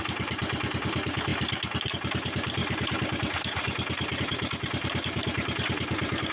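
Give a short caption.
Outrigger fishing boat's engine running steadily under way, a loud, fast, even chugging that does not change in speed.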